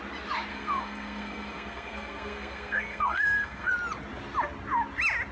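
Week-old chocolate Labrador puppies whimpering: a couple of short, high squeaks about half a second in, then a busier run of short rising-and-falling whimpers from about two and a half seconds in.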